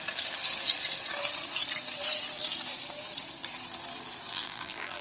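Hot oil sizzling in an iron karahi, left from frying koi fish, with a metal slotted spatula scraping and clicking against the pan. The sizzle fades gradually.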